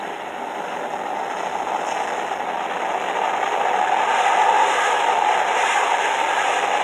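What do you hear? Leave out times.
Amerijet Boeing 727 freighter's three rear-mounted jet engines at takeoff power as it rolls past.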